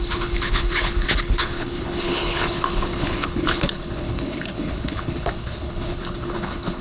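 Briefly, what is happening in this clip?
Knife scraping and cutting through shark meat while the fish is cleaned, with scattered sharp clicks and a steady hum underneath.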